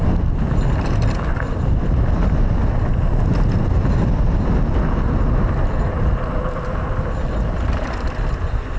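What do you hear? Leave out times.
Mountain bike riding fast over a dirt trail: tyres rumbling on the packed dirt and the bike rattling over bumps, under heavy wind rumble on the camera's microphone.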